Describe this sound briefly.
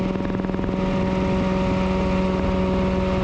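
Mirocopter SCH-2A ultralight coaxial helicopter in level cruise flight: its engine and rotors running steadily at one unchanging pitch, with a rushing noise of air underneath.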